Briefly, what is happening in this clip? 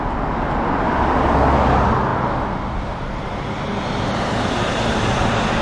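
Oncoming cars passing a moving bicycle, heard as a continuous road and tyre rush over a low rumble.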